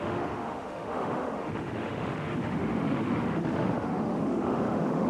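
Rumble of a dynamite blast and falling rock in a canyon: a continuous low rumble that slowly grows louder.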